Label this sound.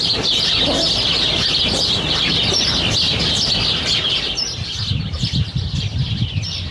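bird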